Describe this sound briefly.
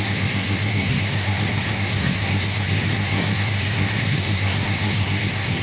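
Atlas Copco GA90+ oil-injected rotary screw air compressor running steadily at working pressure and temperature: a constant low hum under an even rushing of air.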